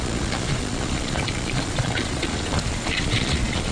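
Model railway goods wagons rolling past on the track: a steady low rumble with irregular light clicks of small wheels over rail joints, the clicks coming thicker about three seconds in.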